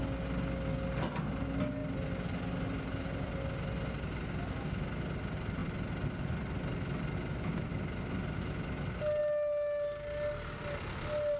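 Diesel engine and hydraulics of a Sumitomo SH210 long-reach excavator running steadily while it loads a dump truck. About eight and a half seconds in, a vehicle horn sounds twice, a long blast then a short one, signalling the loaded truck to move off.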